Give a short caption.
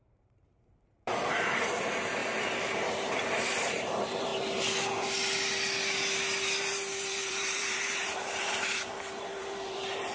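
A short falling whistle.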